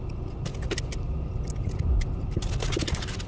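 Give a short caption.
Scattered clicks, taps and scrapes of wooden handle scales, a glue stick and clamps being handled on a workbench as the scales are glued onto the tool's tang.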